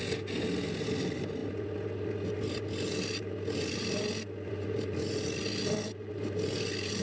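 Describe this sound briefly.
Wood lathe running with a steady motor hum while a tool or abrasive rubs and scrapes against the spinning paduk blank.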